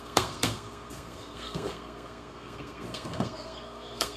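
Cardboard shipping box being cut and opened: about five short, sharp snaps and thumps as the tape gives and the flaps are pulled apart.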